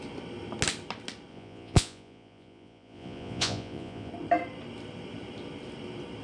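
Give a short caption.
A clear plastic water bottle handled and drunk from.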